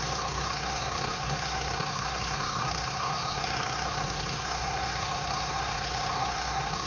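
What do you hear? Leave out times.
Small gas engine of a 25-ton hydraulic log splitter running steadily.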